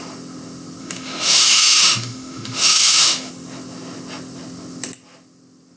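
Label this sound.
hiss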